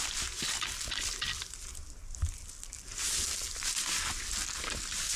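Footsteps through dry grass and brush, with irregular crackles and rustles of stems and debris underfoot and a dull thump about two seconds in.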